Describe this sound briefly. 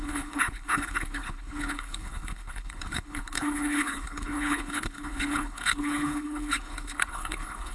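Wind buffeting the microphone of a mountain bike descending a rough dirt trail at speed, with constant rattling and knocks from the bike over bumps.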